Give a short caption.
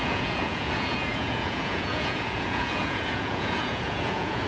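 Freight train's loaded flat wagons rolling past close by: a loud, steady rumble and clatter of steel wheels on the rails, with faint high wheel squeals at times.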